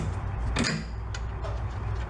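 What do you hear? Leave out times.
Scattered metallic clicks and knocks of shock-absorber mounting hardware being handled and fitted by gloved hands at the lower axle mount, over a steady low hum.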